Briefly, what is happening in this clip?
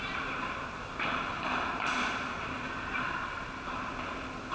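Padel rally: irregular, sharp knocks of the ball struck by paddles and bouncing off the court and glass walls, echoing in a large indoor hall, with voices in the background.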